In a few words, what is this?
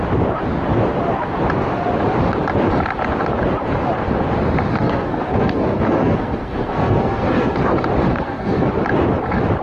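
wind noise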